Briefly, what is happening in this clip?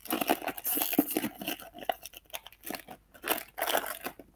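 Foil wrapper of a 1998 Topps Chrome football card pack being torn open and crinkled by hand.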